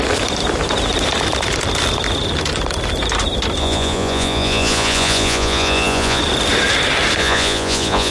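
Night forest ambience: a steady, high, pulsing chirp of insects over a low rumble, with scattered small clicks and rustles.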